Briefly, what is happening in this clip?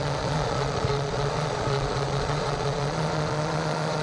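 Motor and propeller of a small drone, recorded by its own onboard camera: a steady high whine that shifts a little in pitch now and then, with wind and airflow noise underneath.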